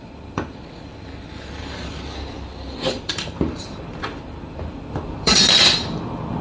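Metal tools clicking and scraping on a work table as laminated croissant dough is trimmed along a metal ruler. There are a few light clicks, then a loud, brief clatter about five and a half seconds in as the ruler is lifted away.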